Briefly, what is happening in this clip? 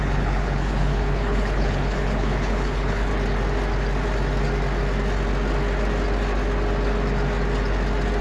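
Universal U650 tractor's four-cylinder diesel engine running at a steady speed as the tractor drives across the field, heard loud from inside the cab.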